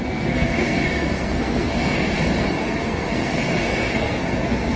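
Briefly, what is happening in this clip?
A DSB Class EB (Siemens Vectron) electric locomotive passes close by at the head of an express.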